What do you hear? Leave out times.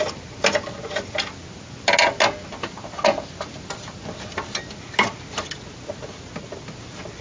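Irregular sharp clicks and taps of a screwdriver on the heatsink screws and the metal and plastic parts inside a desktop computer case.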